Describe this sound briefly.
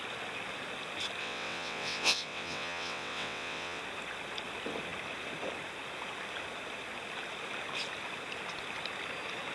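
Shallow river rapids rushing steadily over rocks.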